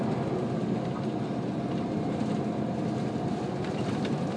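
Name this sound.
bus engine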